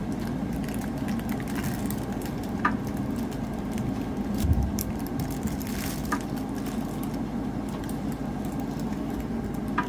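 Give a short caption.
Water simmering faintly in a wide pan for poaching eggs.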